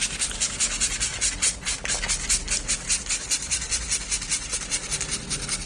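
Large paintbrush brushing wet yellow paint across paper in quick, repeated strokes: a faint brushing rustle.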